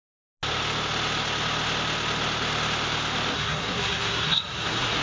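Septage vacuum truck's engine running steadily while the truck unloads through its hose, cutting in suddenly about half a second in, with a brief break a little past four and a half seconds.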